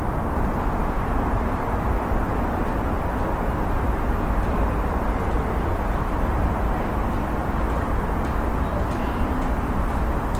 Ashley Down, Bristol, City of Bristol, UK - Bikes & trains
Standing on a bike path facing away from the train lines, you can hear bikes coming fast downhill from right to left, and struggling slowly up from left to right. A couple of trains pass in each direction.
Recorded w/ an Audio Technica BP4029 (MS stereo shotgun) into a Sound Devices 633 mixer.